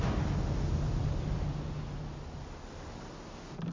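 Steady rushing noise like wind and sea surf, slowly fading, with a low hum under it. Near the end a door latch clicks.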